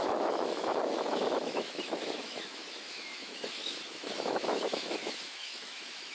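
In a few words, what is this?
wind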